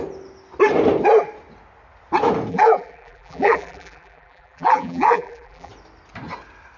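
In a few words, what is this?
dog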